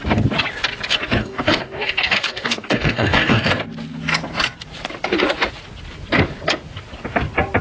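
Irregular metallic clicks, clanks and rattles of hand-worked hardware at a tractor's rear hitch and winch, as parts are handled and unfastened.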